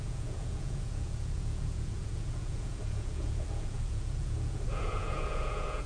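Low, steady vehicle engine rumble. About four and a half seconds in, a steady-pitched tone is held for about a second.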